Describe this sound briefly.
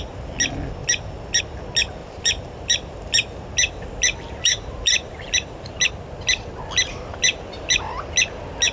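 Blacksmith lapwing giving its sharp, metallic 'tink' call.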